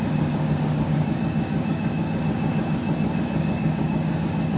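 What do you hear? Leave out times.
Candy front-loading washing machine running mid-cycle with water in the drum, overloaded with about 8 kg in a 7 kg machine: a steady mechanical hum.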